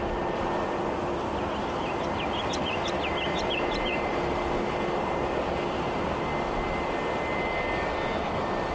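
Airbus A320 jet engines running at taxi power as the airliner rolls toward its departure: a steady rumble with a faint steady whine. A bird chirps several times between about one and a half and four seconds in.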